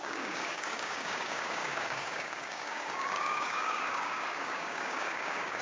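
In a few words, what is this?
applause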